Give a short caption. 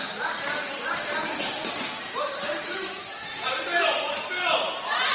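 Basketball game sounds in a large gym: a ball bouncing on the court amid players' and spectators' indistinct voices and shouts, echoing in the hall.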